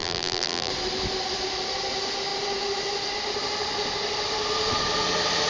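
Electric commuter train's motors and inverter whining as it pulls away, several tones rising slowly in pitch, over the steady running noise of the train, growing a little louder near the end.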